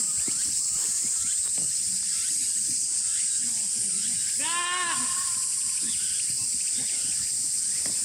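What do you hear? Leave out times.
Steady high-pitched outdoor insect chorus.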